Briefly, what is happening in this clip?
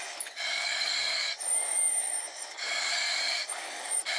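Breathing through a firefighter's oxygen mask.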